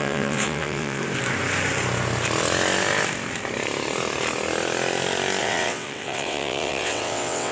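Motor vehicle engines running, changing several times, with one rising in pitch about one and a half to two and a half seconds in as it speeds up.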